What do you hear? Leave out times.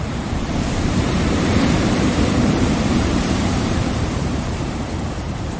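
Ocean waves washing in.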